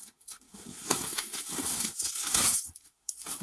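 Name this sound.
plastic bag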